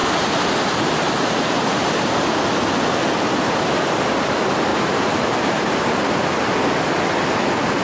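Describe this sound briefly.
River rapids rushing over rock ledges as a steady, high-volume white noise.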